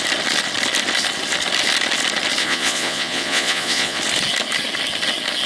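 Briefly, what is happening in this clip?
Ride noise picked up by a rear-facing Cycliq camera on a moving road bike: a steady hiss with constant rattling and clicking as the camera shakes over the road surface.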